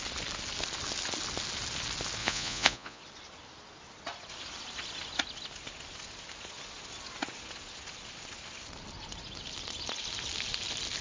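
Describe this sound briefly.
Anchovies sizzling as they fry in oil in a pan: a steady hiss that cuts in and out in several stretches.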